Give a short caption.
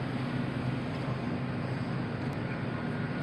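Steady low hum and hiss of supermarket ambience: refrigerated display cases and ventilation running, with a faint steady high whine above it.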